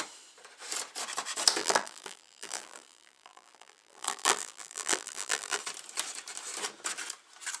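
Cardboard rubbing and scraping as a small boxed figure is worked free from a tight cardboard packing insert and pulled out. It comes as a string of short, irregular scrapes with a lull around the middle.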